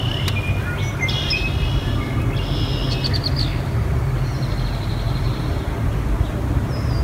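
Wild birds chirping and calling, busiest in the first half with a quick run of repeated notes, and a short falling call near the end, over a steady low rumble of wind on the microphone.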